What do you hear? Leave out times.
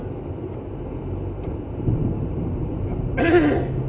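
Steady engine and road rumble of a snow-plow vehicle, heard from the dash camera inside the cab.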